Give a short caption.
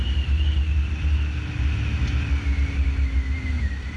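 Sportbike engine running at highway speed under heavy wind buffeting on the microphone.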